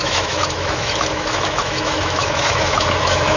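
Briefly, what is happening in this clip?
Horse's hooves clip-clopping on asphalt with the rattle and clicking of the horse-drawn cart's harness and shafts, over a steady low hum.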